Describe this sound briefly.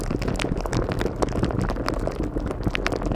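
Steady water-like bubbling noise, dense with small crackles, over a low steady hum.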